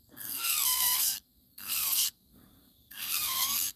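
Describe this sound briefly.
Electric nail file (nail drill) grinding glitter acrylic off a fingernail in about eight short passes, each a whine that dips and rises in pitch, with brief pauses between.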